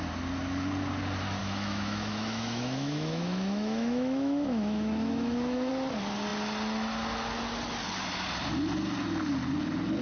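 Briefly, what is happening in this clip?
Several high-performance car engines accelerate hard one after another. Each revs up in a rising pitch and drops back at the gear changes.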